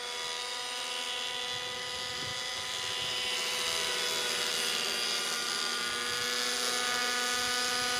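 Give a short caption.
Align T-Rex 600 nitro helicopter in forward flight: its OS 55 two-stroke glow engine and spinning rotors give a steady high-pitched whine.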